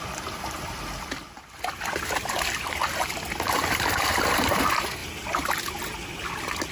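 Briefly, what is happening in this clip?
Shallow creek water trickling over rocks.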